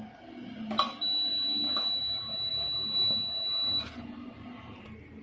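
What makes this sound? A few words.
tester beep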